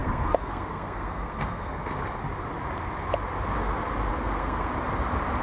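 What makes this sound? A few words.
street traffic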